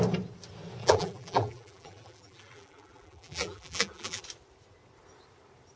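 Several sharp knocks and clunks from hands handling the steel boot opening and boot-lid stay of a Triumph Spitfire Mk4 body: a few in the first two seconds, then a short cluster about four seconds in.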